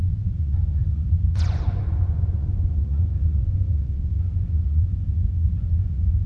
rooftop wires, Riga
sounds of long wires stretched across rooftops. recorded with contact mics